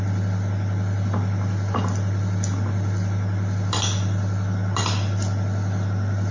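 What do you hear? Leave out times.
Metal spoon clinking and scraping on a ceramic plate while eating, about nine short sharp clicks at irregular intervals.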